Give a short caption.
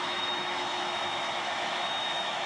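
Airbus A300-600's twin turbofan engines running at taxi power: a steady jet roar with a high whine.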